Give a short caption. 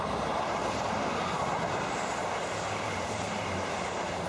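A train running through the station.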